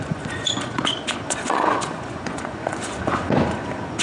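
Tennis ball being hit back and forth with rackets in a rally, two loud strikes about two seconds apart, with lighter taps of ball bounces and quick footsteps on a hard court between them.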